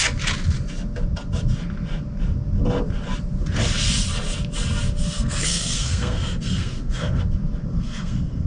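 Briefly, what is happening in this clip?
Sandpaper rubbed by hand in rapid back-and-forth strokes on a fiberglass hatch, scrubbing off sticky leftover caulking around drilled-out hinge holes.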